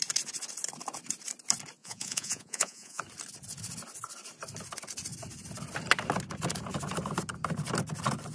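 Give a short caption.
A small brush scrubbing metal engine parts: a fast, irregular scratching patter of bristles that goes on with short pauses.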